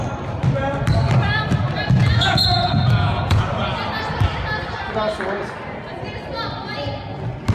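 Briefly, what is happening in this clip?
Basketball game sounds in a gymnasium: a ball bouncing on the hardwood court in many short knocks, with players' and spectators' voices calling out in the hall.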